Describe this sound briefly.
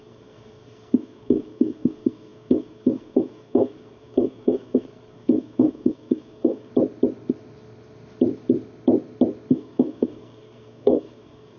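Pen tip tapping and knocking on the hard surface of an interactive whiteboard while chemical symbols are written on it.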